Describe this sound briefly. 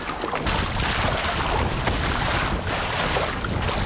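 Wind buffeting the microphone over choppy sea, with water slapping and splashing around a plastic sit-on-top kayak and paddle blades splashing as it is paddled out through small waves.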